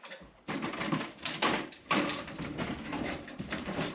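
Wooden table being carried in and set down on a wooden floor, with knocks, bumps and scraping of wood. It starts about half a second in.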